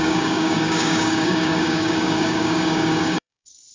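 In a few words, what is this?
frying pan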